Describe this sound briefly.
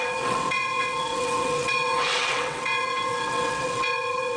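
Pere Marquette 1225, a 2-8-4 Berkshire steam locomotive, hissing steam over a steady ringing tone.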